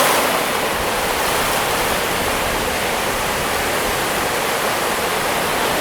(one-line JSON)
{"title": "東河村, Donghe Township - Sound of the waves", "date": "2014-09-06 12:59:00", "description": "Sound of the waves, Rocky shore, Very hot weather\nZoom H2n MS+ XY", "latitude": "22.96", "longitude": "121.30", "altitude": "5", "timezone": "Asia/Taipei"}